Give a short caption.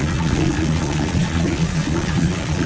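Water jetting from an open copper tub-spout stub into a bathtub, blowing debris out of a newly installed Moen Posi-Temp shower valve.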